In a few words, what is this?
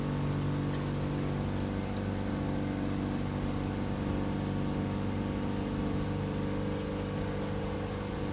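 boat motor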